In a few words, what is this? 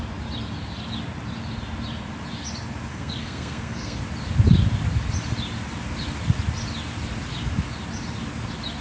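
bird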